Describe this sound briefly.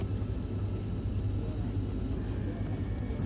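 Steady low machinery hum with faint background voices.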